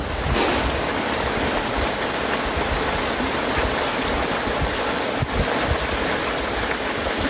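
River rapids rushing as a steady noise, with wind rumbling on the microphone.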